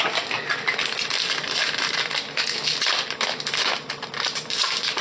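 Topps Chrome basketball trading cards being flicked through by hand: a quick, uneven run of light clicks and rustles as the stiff cards slide and tap against each other.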